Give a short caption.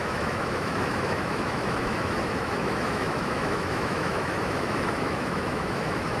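Fast-flowing mountain river rushing over boulders and through shallow rapids, a steady, unbroken wash of water.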